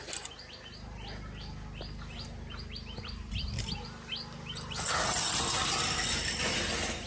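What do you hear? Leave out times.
Birds chirping steadily.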